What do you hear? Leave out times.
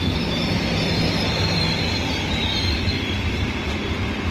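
Frecciarossa ETR500 electric high-speed train pulling into its terminus.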